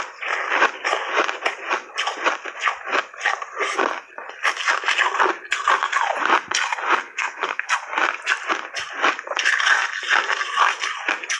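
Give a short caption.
Close-miked crunching and chewing of a block of compacted white snow ice dipped in berry juice: dense, irregular crackles as the ice is bitten and ground between the teeth.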